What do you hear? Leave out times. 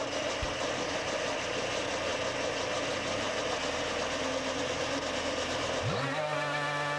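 A machine's motor.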